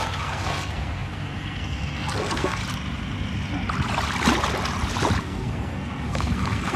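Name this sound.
water splashing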